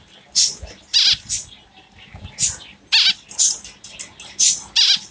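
Short, high-pitched squeaky chirps from small cage birds, a Bengalese finch and a budgie chick, about ten irregular calls, some of them raspy.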